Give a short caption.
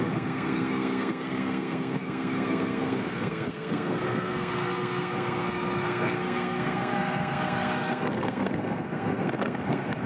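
Mercury 115 outboard motor running at speed, its engine note shifting in pitch several times, over the rush of the boat's wake and wind on the microphone.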